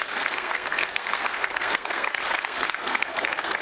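Large audience of schoolchildren and adults applauding: a steady, dense patter of many hands clapping.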